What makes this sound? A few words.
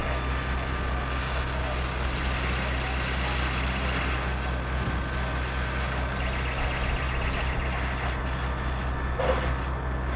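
fire engine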